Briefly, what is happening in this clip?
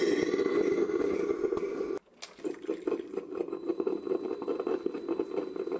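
Ninja Hot and Cold Brewed System coffee maker starting a brew cycle, running with a loud, steady mechanical hum.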